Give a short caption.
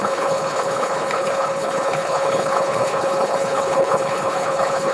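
Metal lathe turning a long steel rod, with a milling machine also running: steady machine noise with a constant whine.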